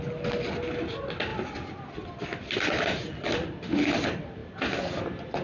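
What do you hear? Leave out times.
A sheet of paper being folded and creased by hand: faint rustling.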